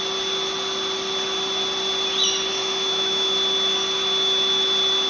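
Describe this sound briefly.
Canister vacuum cleaner switching on: its motor whine climbs quickly to a steady high pitch over a hiss of rushing air and keeps running, with a few light clicks.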